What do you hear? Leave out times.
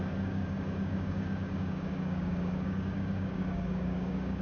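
Heavy diesel construction machinery running.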